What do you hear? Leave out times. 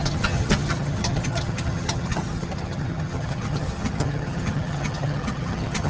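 Land Rover Defender 90's 300Tdi diesel engine running steadily at low speed over rough ground, heard from inside the cab, with frequent sharp knocks and rattles throughout.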